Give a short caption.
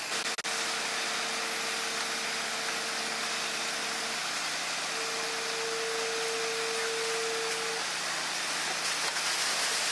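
Hydraulic excavator at work: its engine runs steadily under a high hydraulic whine.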